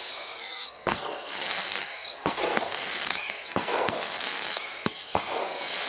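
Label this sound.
firework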